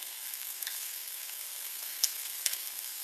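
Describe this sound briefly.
Roasted moong dal sizzling in hot spiced oil in a kadai as it is stirred with a spatula, a steady hiss broken by a few sharp clicks of the spatula against the pan.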